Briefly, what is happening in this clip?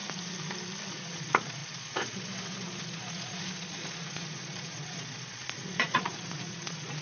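Mung bean sprouts stir-frying in hot oil in a metal pan: a steady sizzle.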